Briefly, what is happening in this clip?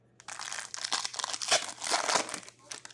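Foil wrapper of a hockey card pack being ripped open and crinkled by hand.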